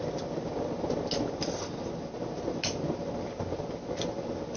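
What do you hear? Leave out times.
A person eating from a bowl with a spoon.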